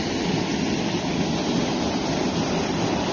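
Mountain stream rushing down a smooth rock chute in small cascades: a steady, even rush of water.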